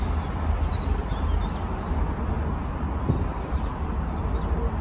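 Steady low outdoor rumble, with a few faint high bird chirps.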